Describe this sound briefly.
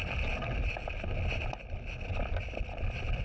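Wind buffeting the microphone of a handlebar-mounted camera as a cyclocross bike rides over bumpy wet grass and mud, with steady tyre and rolling noise and many small knocks and rattles as the bike jolts. The noise eases briefly a few times, as the rider slows.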